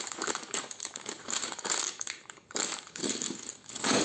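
Thin clear plastic bag crinkling and rustling as it is handled, full of small plastic drip-irrigation nozzles, with a louder, sharper rustle about four seconds in.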